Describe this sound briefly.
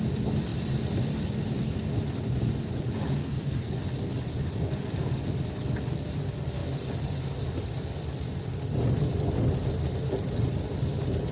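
A car driving on wet roads in the rain, heard from inside the cabin: a steady engine and tyre rumble, with rain on the car.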